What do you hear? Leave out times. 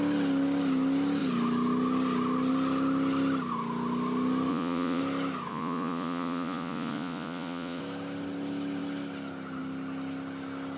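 Early-1970s Chevrolet Nova doing a burnout.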